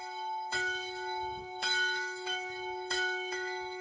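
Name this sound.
church bell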